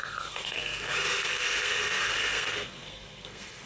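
An e-cigarette being vaped. Crackling and a short falling whistle come in the first second as the device is fired and drawn on, then a steady breathy rush of vapour being blown out for nearly two seconds.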